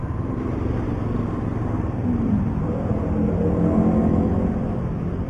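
Yamaha Byson motorcycle engine running at low speed in stop-and-go traffic. About one and a half seconds in its pitch rises and falls as it pulls forward, and it is loudest around three and a half seconds in.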